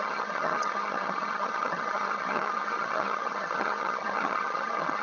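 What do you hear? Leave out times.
Steady hiss and faint hum of room tone, with scattered faint light ticks.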